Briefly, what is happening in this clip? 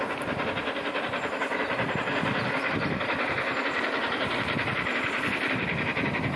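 Three-cylinder LMS Royal Scot class 4-6-0 steam locomotive 46100 approaching with its train, its exhaust and the rail noise growing steadily louder.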